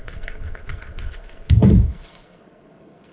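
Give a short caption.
Mini screwdriver turning out the small screws that hold the bridge on a Penn Senator 112H reel's side plate.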